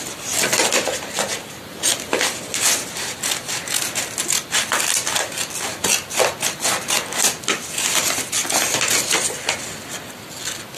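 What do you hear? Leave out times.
Scissors cutting through paper in short, irregular snips.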